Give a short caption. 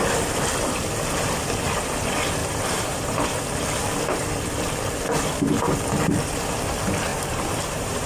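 Ground beef and tomato sauce sizzling faintly in a frying pan while a spatula stirs them together.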